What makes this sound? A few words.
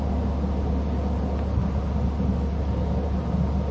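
rumble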